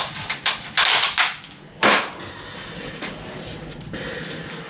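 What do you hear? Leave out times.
Irregular handling noise: a string of clicks, knocks and scrapes of metal on a wooden pallet as a KA-BAR tanto knife is set upright in the pallet's slats.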